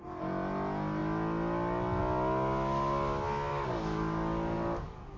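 BMW E93 M3's tuned 4.0-litre V8 with an aftermarket exhaust at full throttle in second gear, heard from the open cabin. The engine note climbs steadily, drops sharply at a quick dual-clutch upshift about four seconds in, then falls away as the throttle closes about a second later.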